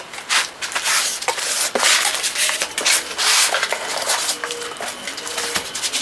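Rustling and scraping of paper, cardboard and white foam packing as a CNC router kit is unpacked, with irregular short rubs and knocks throughout and a faint squeak in the second half.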